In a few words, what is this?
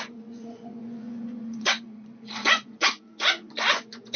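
pneumatic wrench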